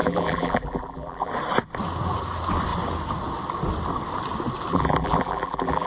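Water splashing and sloshing at the side of a boat as a hooked fish thrashes at the surface beside a landing net, under a steady rushing noise.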